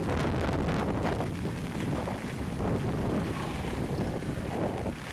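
Wind buffeting the microphone: a loud, uneven rumble that rises and falls.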